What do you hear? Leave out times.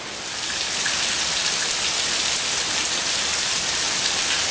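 Heavy tropical rain pouring down on palm fronds and lawn: a steady dense hiss full of drop ticks.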